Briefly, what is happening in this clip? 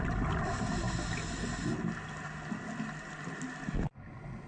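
Scuba diver breathing through a regulator underwater.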